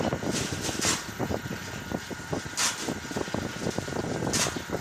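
Joss paper printing machine running: a steady dense mechanical clatter with a hissing swish that comes back about every 1.8 seconds, three times.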